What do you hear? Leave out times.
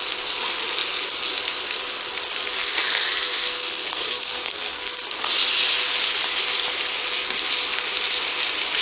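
Pork chops searing in oil and butter in a cast iron skillet: a steady, loud sizzle that swells and eases several times, with a few light clicks of tongs as the chops are turned.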